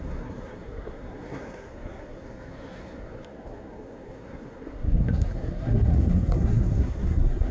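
Sea washing gently against shoreline rocks in a steady wash of small waves. About five seconds in, a low rumble of wind buffeting the microphone comes in and stays louder.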